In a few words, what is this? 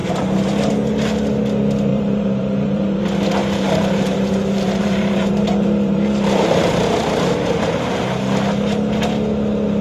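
engine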